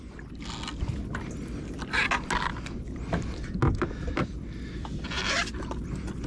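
Fishing reel worked during a fight with a hooked shark: irregular scratchy, zipper-like bursts and a few sharp clicks over a low rumble of wind and water.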